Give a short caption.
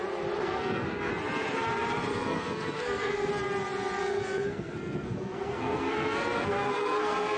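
Racing sport motorcycles' engines at high revs on the circuit, their pitch rising and falling over and over as the bikes accelerate, shift and pass.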